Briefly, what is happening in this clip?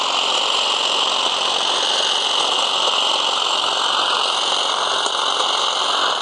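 Cordless electric hedge trimmer running steadily with a high whine, cutting through thick shoots at the top of a hedge.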